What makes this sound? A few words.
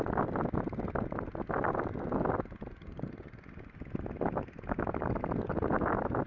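wind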